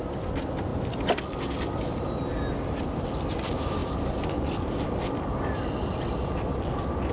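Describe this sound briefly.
A few sharp wooden clicks as Warré hive top bars are handled and set onto the wooden hive box.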